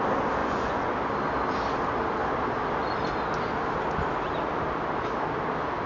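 Steady outdoor background noise with no voices, and a few faint high chirps.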